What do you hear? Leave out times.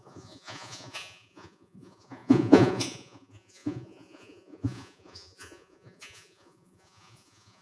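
Close-miked eating sounds of two people eating starch, banga soup and meat by hand: wet chewing, lip smacking and finger licking in irregular clicks and smacks.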